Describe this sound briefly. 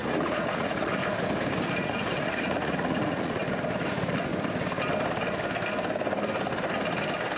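Drum wood chipper running under load, its cutter drum chipping wood fed in by a conveyor. It makes a loud, steady machine noise with a whine of several steady tones, and now and then a sharper crack as pieces are cut.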